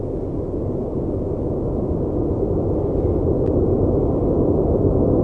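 A steady wash of low, rushing noise without a clear pitch, sitting mostly in the low and middle range and slowly growing louder: a noise drone in the soundtrack.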